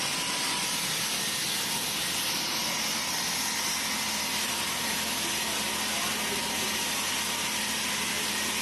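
Steady, loud rushing noise of natural gas jetting under pressure from a ruptured PNG pipeline and burning, with a faint steady hum underneath.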